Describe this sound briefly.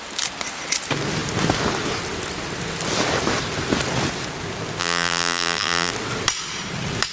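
Axe blows splitting a short birch log.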